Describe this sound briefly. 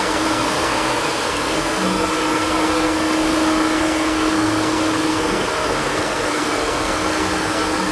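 Prife iTeraCare handheld terahertz health blower running steadily: an even, hair-dryer-like rush of air with a steady low hum, not changing in level.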